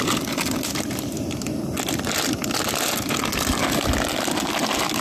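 Plastic pasta packet crinkling and rustling in the hands as dry pasta is tipped out of it, in irregular dry rustles.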